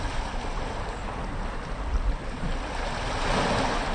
Kantrida, Rijeka, Sea and snow
sea splashing across the shore covered by snow.